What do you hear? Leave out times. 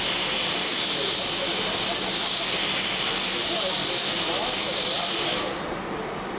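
Steam hissing loudly and steadily from the GWR Castle-class steam locomotive 5043 Earl of Mount Edgcumbe, with a slight pulse.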